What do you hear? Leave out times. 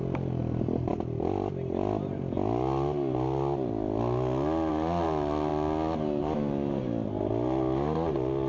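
Mini bike's motocross engine racing hard, its pitch climbing and dropping over and over as the throttle is opened and shut and the gears change.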